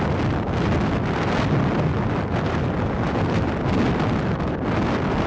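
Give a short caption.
Strong outflow wind of a dust storm (haboob) buffeting the microphone with a steady, loud rush of wind noise.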